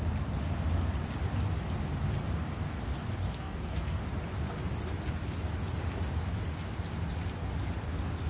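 Steady rainfall, with the patter of many individual drops over an even hiss and a low rumble underneath.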